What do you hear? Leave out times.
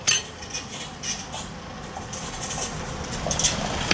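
Steel tire lever clinking and scraping against a spoked dirt-bike wheel rim as the tire bead is pried over it, with several sharp metallic clinks.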